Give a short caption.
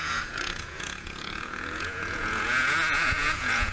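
KTM 200 EXC two-stroke dirt bike engine revving up and down under hard riding on a dirt motocross track, heard from a helmet-mounted camera, its pitch rising and falling with the throttle.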